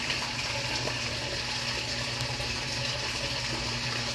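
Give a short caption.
Steady rush of running, splashing water with a low hum underneath, unchanging throughout.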